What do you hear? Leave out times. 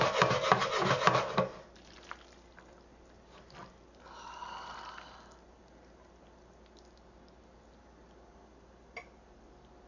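Silicone-tipped tongs vigorously tossing and stirring ramen noodles in a coated frying pan, a quick run of wet scraping and rubbing strokes, as the egg and cheese mixture is worked into the noodles.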